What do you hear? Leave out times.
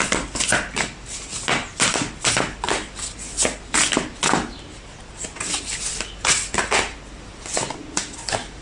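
A deck of tarot cards being shuffled and handled by hand.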